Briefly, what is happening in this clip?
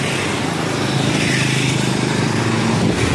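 Road noise from riding a two-wheeler through traffic: a steady rush of moving air and tyres over a low engine hum.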